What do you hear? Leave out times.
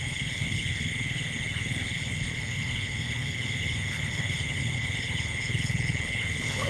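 Night chorus of insects.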